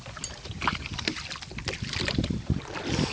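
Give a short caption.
Wind buffeting the microphone over water sloshing and splashing against the side of a small boat, with scattered knocks.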